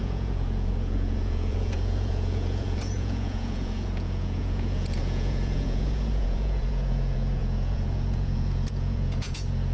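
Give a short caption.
Steady low engine drone with occasional sharp metal clanks and clinks from a cargo load bar being set in a trailer and the trailer's rear door latches being handled.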